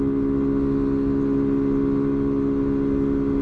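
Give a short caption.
Small motorcycle engine running steadily at an even cruising speed, its pitch holding level, with wind rumbling on the helmet-mounted microphone.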